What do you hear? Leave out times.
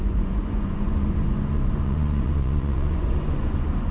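A car driving: a steady low engine and road-noise rumble.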